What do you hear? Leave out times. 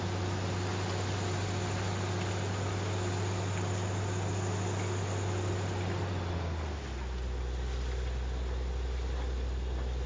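Truck-mounted borewell drilling rig running steadily under load as it drills.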